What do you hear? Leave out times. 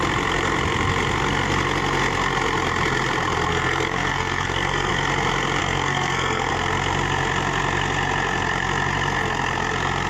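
1998 Massey Ferguson tractor's diesel engine running steadily while pulling a tine cultivator through the soil.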